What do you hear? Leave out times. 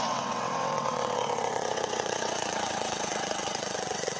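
Stihl 070 two-stroke chainsaw ripping lengthwise through a hard acacia mangium log.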